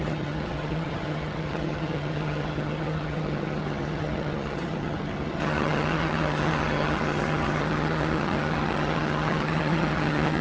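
Steady hum of kitchen machinery with a low drone and a few faint clicks. About five seconds in, the background steps up suddenly, a little louder and brighter.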